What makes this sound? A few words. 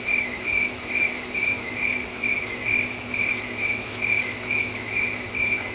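chirp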